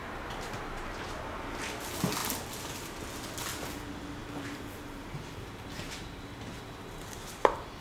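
Plastic cups and mixing tools being handled on a work table: a couple of sharp knocks, one about two seconds in and one near the end, over steady room noise.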